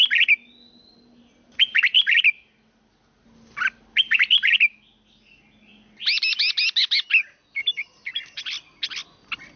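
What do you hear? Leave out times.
Red-whiskered bulbuls singing.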